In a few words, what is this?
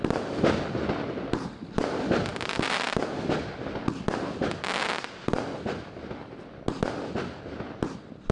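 firework cake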